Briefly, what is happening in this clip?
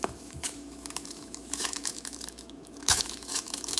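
Foil trading-card pack wrapper being torn open and crinkled by hand.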